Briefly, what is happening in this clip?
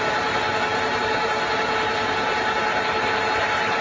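Metal lathe running steadily, turning a titanium muzzle brake on a rifle barrel: a constant machine hum with a few steady tones over an even noise.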